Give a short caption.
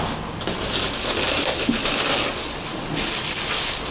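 Cardboard box flaps and plastic bubble-wrap packaging rustling and crinkling as hands unpack wrapped plates, with a few light knocks.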